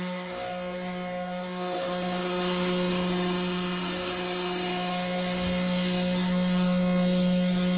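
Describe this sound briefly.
AGEM FNC50 large-format CNC gantry milling machine at work, its spindle giving a steady hum with overtones while the cutter mills a foam block.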